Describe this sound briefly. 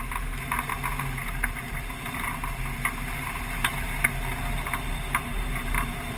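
Airflow rushing over a wing-mounted camera on a hang glider in soaring flight: steady wind noise with a low rumble and irregular crackling buffets.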